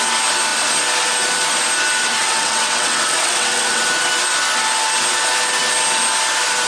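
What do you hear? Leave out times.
Handheld electric sander running steadily as it sands a wooden plank floor: an even hiss of abrasive on wood with a faint motor whine over it.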